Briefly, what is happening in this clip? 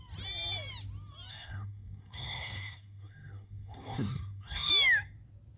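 Young kittens meowing over and over.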